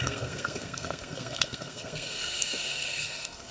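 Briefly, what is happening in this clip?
A scuba diver breathing through a regulator underwater.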